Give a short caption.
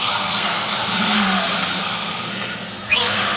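Electric impact drill test-run with repeated trigger pulls.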